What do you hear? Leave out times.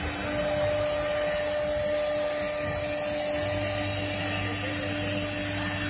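Three-head CNC router spindles running and engraving a board.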